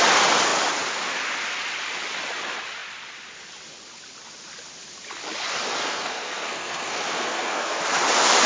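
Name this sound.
sea waves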